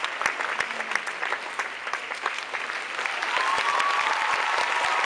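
Theatre audience applauding, many hands clapping in a dense, steady patter. A long whoop from the crowd rises over the clapping for the last couple of seconds.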